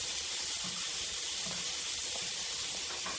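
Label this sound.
water tap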